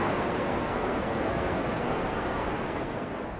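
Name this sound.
ocean surf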